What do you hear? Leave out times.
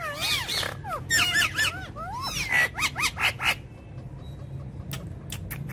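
Ring-necked parakeets calling: short whistled chirps that glide up and down, mixed with harsh squawks, coming in clusters with brief pauses between.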